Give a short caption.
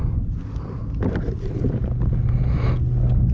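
Handling noises on a plastic sit-on-top kayak.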